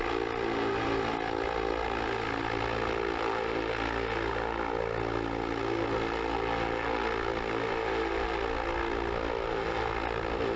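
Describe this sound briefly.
Spinning drone propellers humming steadily: a dense, even whine that holds one pitch throughout.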